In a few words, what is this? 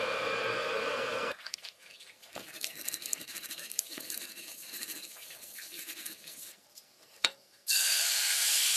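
frying pan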